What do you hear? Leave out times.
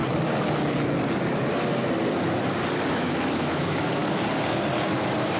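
A field of street stock race cars running laps on a dirt oval. Their engines swell and fade, the pitch rising and falling over and over as the cars pass and circle the track.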